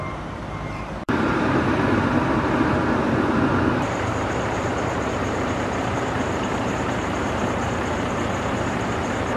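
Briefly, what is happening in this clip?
Diesel engines of wheel loaders fitted with forks running.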